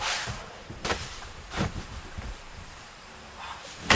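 Handling of folding camp gear: a swish of fabric, then two knocks as the frame is set down, and a louder thump near the end.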